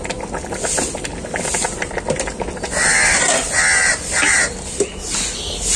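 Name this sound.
crow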